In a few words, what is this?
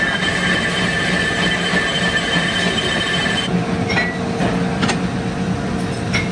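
machine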